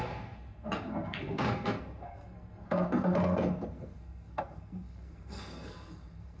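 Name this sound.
pool balls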